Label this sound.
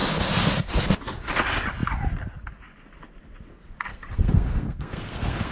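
footsteps in snow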